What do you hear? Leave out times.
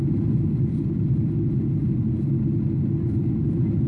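Steady low drone inside the cabin of a Boeing 777-300ER climbing after takeoff: its GE90-115B engines and the airflow over the fuselage, heard through the cabin wall, with most of the sound deep and even.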